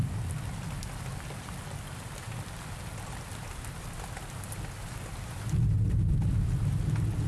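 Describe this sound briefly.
Thunderstorm: steady rain.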